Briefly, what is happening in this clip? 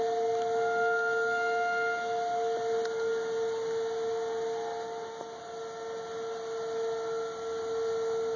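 Outdoor tornado warning siren sounding a steady wail.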